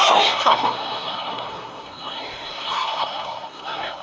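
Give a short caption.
Electric motor and drivetrain of a 3S-powered RC monster truck whining as it speeds up and slows down across dirt. The whine rises and falls in pitch in about five swells as the truck passes close and pulls away, with a sharp knock at a couple of the loudest moments.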